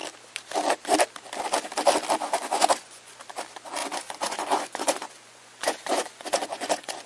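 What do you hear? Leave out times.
Crimson rosella pecking and cracking seed and corn on a painted rail: irregular quick clicks and crunches of beak on food and wood, with a few short pauses.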